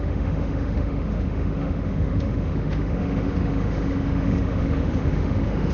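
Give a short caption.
Steady engine and road noise inside a moving bus, a low rumble with a constant hum.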